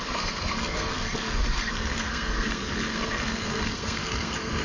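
Spinning reel being cranked to retrieve a cast spinner lure, a steady mechanical whir.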